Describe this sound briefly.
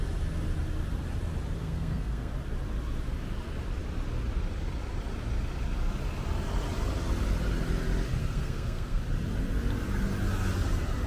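City-street road traffic.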